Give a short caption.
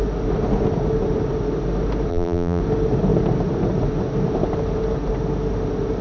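Steady low rumble and hum of a car idling, heard from inside its cabin as it creeps forward at walking pace, with a constant mid-pitched tone running under it.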